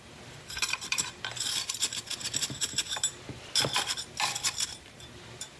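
Small hand trowel scraping and digging through gritty potting mix of perlite and pumice in a ceramic pot, a run of scratchy strokes with light clinks, starting about half a second in and stopping about a second before the end.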